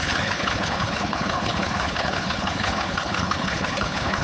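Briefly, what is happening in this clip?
The Yanmar single-cylinder diesel engine of a two-wheel hand tractor runs steadily under load while the tractor works a flooded rice paddy.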